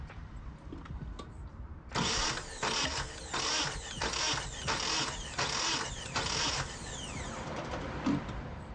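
Nissan KA24DE 2.4-litre four-cylinder engine turned over on its starter motor for about five seconds during a compression test on cylinder four, surging in a steady rhythm about one and a half times a second, then winding down with a falling whine as the key is released. The cylinder reads about 135 psi, below the 151 psi that forum advice gives as the minimum.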